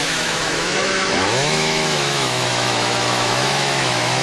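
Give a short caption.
Chainsaws running, their engine pitch rising and falling over and over as they are revved while cutting up fallen trees.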